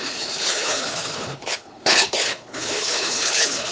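Hand edge-tuning file drawn along a snowboard's steel edge in several long strokes, with a short loud stroke about two seconds in. The edge is being sharpened and its scuff marks filed smooth.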